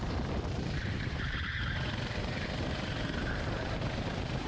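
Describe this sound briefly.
Racing go-kart engine running hard on a wet track, under a steady, loud rushing noise, with a few brief higher-pitched patches here and there.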